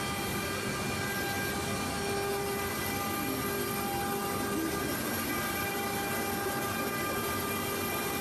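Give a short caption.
Stone-carving CNC router spindle running at a steady speed, its bit cutting a relief into sandstone: a steady whine of several tones over an even gritty hiss.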